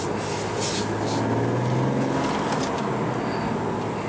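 Mercedes-Benz CLS engine heard from inside the cabin, swelling as the car accelerates gently through city traffic, loudest about two seconds in before easing back to a steady cruise.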